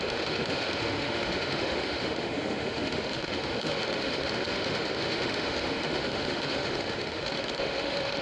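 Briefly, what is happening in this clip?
Steady wind rush and engine noise of a motorcycle being ridden at speed, the Buell 1125R's V-twin droning underneath, its pitch drifting slightly up and down through the curves.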